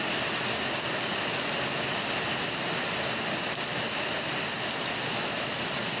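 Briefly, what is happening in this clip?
Steady rainfall, an even hiss that holds without a break.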